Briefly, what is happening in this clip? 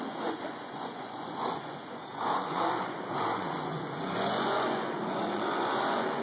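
Max D (Maximum Destruction) monster truck's engine revving hard, its pitch rising and falling repeatedly as it is driven through a freestyle run.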